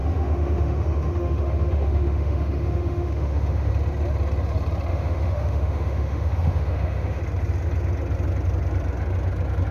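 Belarus tractor's diesel engine idling steadily.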